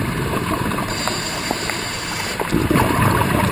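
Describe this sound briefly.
Scuba diver's breathing heard underwater through the camera housing.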